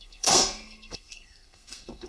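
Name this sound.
car hood latch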